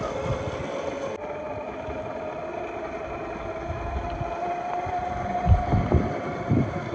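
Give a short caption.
Electric RC scale crawler driving over a rough trail. Its motor and gear drivetrain whine, the pitch wavering and rising slightly with throttle.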